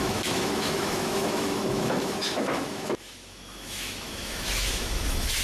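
A door being handled and shut, with a few knocks and clicks, then a sudden drop to quiet room tone. Near the end come soft, evenly spaced footsteps on a tiled floor.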